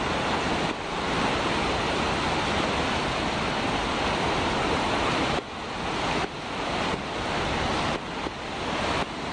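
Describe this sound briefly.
Steady, loud rush of white water from Bow Falls, a broad, low waterfall and rapids on the Bow River.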